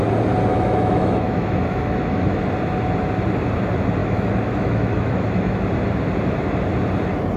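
Steady machine hum and hiss of TIG welding equipment running while the root pass of a 2-inch pipe joint is welded, with a faint steady whine above the hum.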